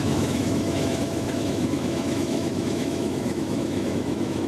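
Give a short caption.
Canadian Pacific freight train passing on a curve.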